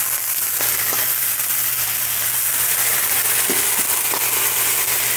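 Sweet potato chunks sizzling on a hot Blackstone flat-top griddle as water is squirted onto them and around a steel steaming dome, flashing to steam with a steady hiss. A few sharp clicks and pops come through the sizzle.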